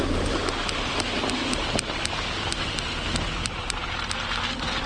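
Porsche Cayenne 4.5 S V8 running at low revs as its 35-inch mud tyres churn through muddy water, a steady splashing, hissing noise over a low engine rumble. Light clicks repeat about three times a second throughout.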